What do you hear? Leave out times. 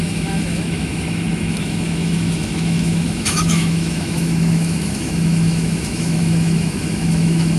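Boeing 737-800's CFM56-7B jet engines at idle thrust, heard inside the cabin while taxiing.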